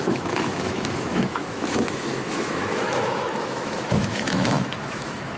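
Scattered clicks and knocks of a van's rear bench seat being handled, its metal frame and support bar rattling, with one sharp clunk about four seconds in.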